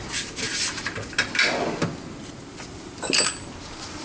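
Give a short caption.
Metal hand tools and small steel parts of a Grizzly G0752 lathe's cross slide clinking and knocking as it is taken apart by hand: irregular sharp clinks and taps in scattered clusters, over a faint steady hum.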